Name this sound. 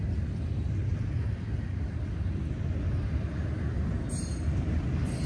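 freight train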